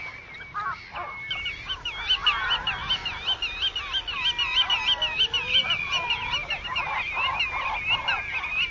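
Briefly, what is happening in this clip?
Many wetland birds calling at once, with overlapping calls of different pitches.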